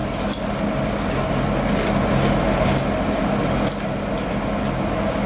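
Two people biting into and chewing crunchy sweet potato snack sticks: a few sharp crunches at the first bites just under half a second in, then steady crunching as they chew.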